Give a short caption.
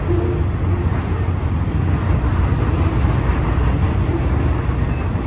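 BNSF rail train's flatcars, loaded with long steel rails, rolling past, with the steady rumble of steel wheels on the track, heard from inside the station building.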